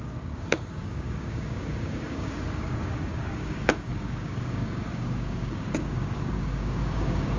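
A block of butter melting and sizzling in a hot wok of sautéed onion and garlic, with a metal spatula pushing it around and clinking sharply against the pan three times. A steady low rumble runs underneath.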